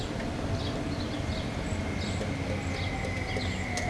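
Outdoor background with small birds chirping repeatedly and a low steady rumble, and a faint steady high tone lasting about two seconds near the end.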